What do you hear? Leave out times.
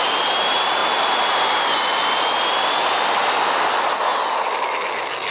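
Corded electric drill boring a hole into a hardwood log.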